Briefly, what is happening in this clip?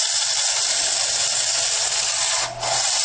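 Vertical belt sander running with a one-eighth-inch aluminum bar pressed against the belt, grinding down the bandsaw-cut edge in a steady, hissing grind.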